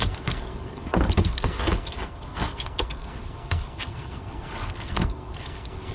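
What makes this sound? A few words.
saw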